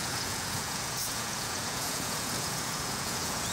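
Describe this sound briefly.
Thick bone-in steak sizzling on a grill grate over hot charcoal, with scattered crackles and pops.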